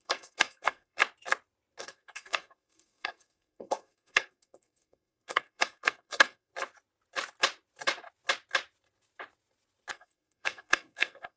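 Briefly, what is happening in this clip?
Kitchen knife chopping onion on a cutting board.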